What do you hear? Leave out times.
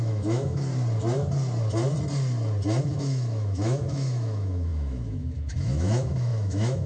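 A car engine being revved again and again.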